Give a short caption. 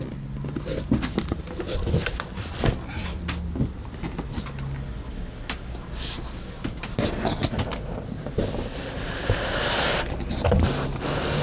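Handling a large cardboard box: irregular taps, knocks and scuffs on the cardboard.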